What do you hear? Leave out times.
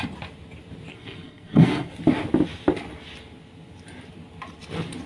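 Hand tools and bolts clicking and clinking against metal engine parts during reassembly of a Renault Clio 1.2 16v engine, with runs of rapid clicks and a few sharper knocks.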